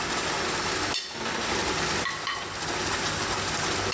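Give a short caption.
A slotted metal spoon knocking and scraping against a plate and the rim of a metal pot, about a dozen sharp clinks at irregular intervals, over the steady sizzle of tomato sauce simmering.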